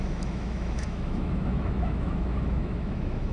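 Steady low vehicle rumble, with a couple of faint light clicks about half a second and half a second in.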